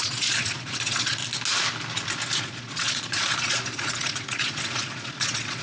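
Small plastic snack packets of carrots crinkling and rustling as they are torn open and handled, with irregular crackles and one sharper snap about one and a half seconds in.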